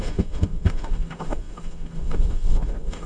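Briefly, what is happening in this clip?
Electric trolling motor running with a steady low hum, while frequent irregular knocks and slaps from the boat sound over it.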